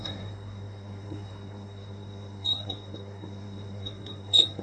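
Marker pen writing on a whiteboard: a few short, high squeaks and light taps, the loudest about four and a half seconds in, over a steady electrical hum.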